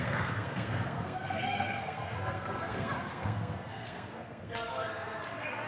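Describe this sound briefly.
Basketball bouncing on a hardwood gym floor amid indistinct shouting voices, all echoing in a large gym.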